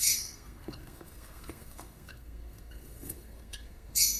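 Rosy-faced lovebird chicks giving short, harsh, high squeaks, the begging calls of hand-fed chicks, once just after the start and again near the end. Faint light ticks come in between.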